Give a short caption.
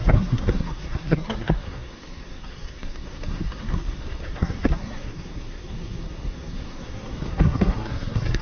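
Mountain bike riding fast down a rough dirt forest trail: steady rush of wind on the microphone and tyre noise.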